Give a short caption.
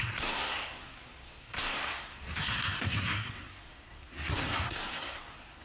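Aerial fireworks bursting one after another.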